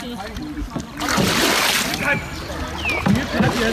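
Canoe paddling: a brief rush of water from a paddle stroke about a second in, then two sharp knocks of a paddle against the canoe near the end, with faint voices.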